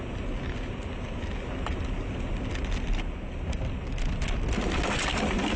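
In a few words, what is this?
car crash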